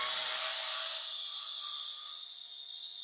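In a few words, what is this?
electric screwdriver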